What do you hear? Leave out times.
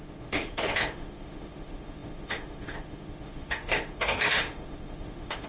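Metallic clinks and rattles from a bicycle's rear wheel and hub parts being handled and fitted in a repair stand.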